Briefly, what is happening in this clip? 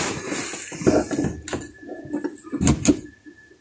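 Irregular sharp plastic clicks, taps and short rustles from fingers handling an Audi A4 B8's overhead interior light housing and pressing a T10 wedge LED bulb into its socket.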